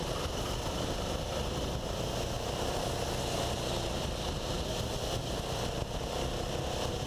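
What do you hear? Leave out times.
Go-kart engine running at racing speed through the corners, heard from a helmet camera as a steady loud rumble, its pitch rising and falling a little with the throttle.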